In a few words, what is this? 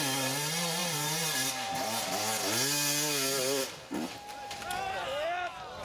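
motorcycle engine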